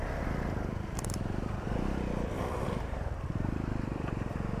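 Motorcycle engine running steadily as the bike is ridden, with a rushing noise over it.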